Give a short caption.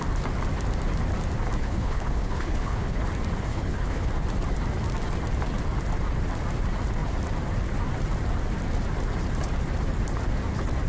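Steady, heavy rain with many small drop taps over a deep, constant rumble.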